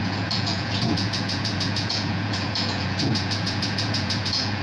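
Gas stove burner's spark igniter clicking in a rapid series, about five clicks a second at its densest, as the burner knob is turned to light it, over a steady low hum.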